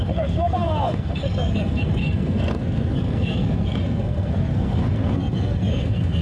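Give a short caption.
A large crowd of motorcycle engines idling together in a steady low rumble.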